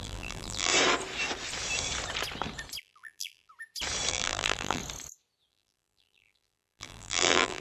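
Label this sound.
shovel in gravel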